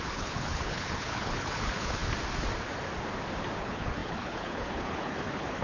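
Steady rush of a mountain stream or waterfall, with wind buffeting the microphone for the first few seconds.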